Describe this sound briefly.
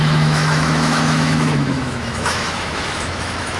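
Road vehicles driving past close by. A truck's engine drone holds a steady pitch.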